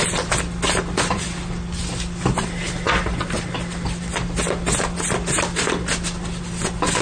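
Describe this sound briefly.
A small dog gnawing on a chew bone.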